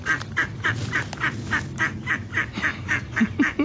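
A duck quacking in a long, even series of about three to four quacks a second, with a louder, lower sound near the end.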